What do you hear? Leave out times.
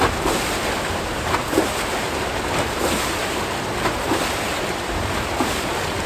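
Water rushing and churning out of the bottom of a turning Archimedes screw hydroelectric turbine. It is a steady roar with a few brief, sharper splashes.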